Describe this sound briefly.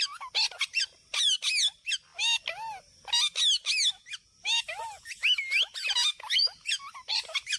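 Alexandrine parakeets calling.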